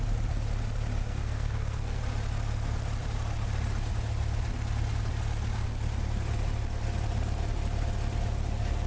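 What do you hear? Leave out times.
Single-engine light airplane's piston engine running at idle with the propeller turning, heard inside the cabin as a steady low drone, with a faint steady whine above it.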